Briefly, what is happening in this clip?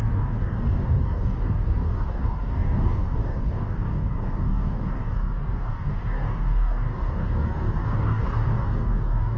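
A car driving, its engine and tyres making a steady low rumble.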